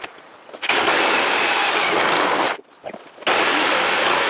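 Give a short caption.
Ryobi corded electric drill boring holes through wooden wall framing.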